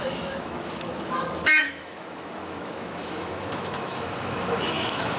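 A vehicle horn gives one short, loud honk about one and a half seconds in, over the steady rumble of a city bus and street traffic. A fainter toot follows about four and a half seconds in.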